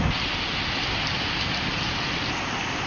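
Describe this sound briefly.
Heavy rain pouring onto a road, a steady, even hiss.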